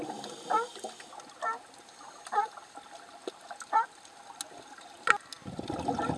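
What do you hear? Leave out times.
Underwater scuba breathing.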